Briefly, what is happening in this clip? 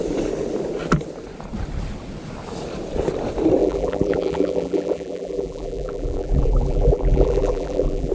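River water rushing steadily.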